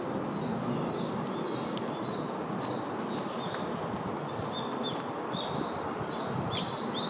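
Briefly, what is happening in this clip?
Wind and rustling leaves in woodland with scattered high bird chirps.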